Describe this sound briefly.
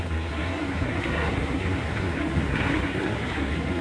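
A motor vehicle's engine running.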